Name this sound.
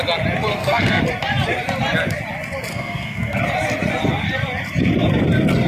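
voices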